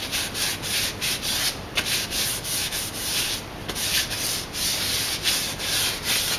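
Kitchen towel rubbed back and forth over a hand-carved wooden spoon, working olive oil into the wood: a quick run of short, hissy rubbing strokes, about three a second.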